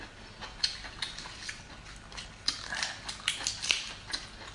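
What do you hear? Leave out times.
Close-miked chewing and biting of boiled bamboo shoot: irregular short clicks and crunching from the mouth.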